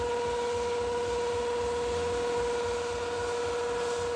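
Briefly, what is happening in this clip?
Stunt motorcycle engine held at high revs during a burnout, rear tyre spinning in its own smoke.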